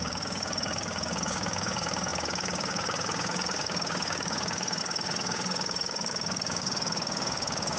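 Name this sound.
truck engine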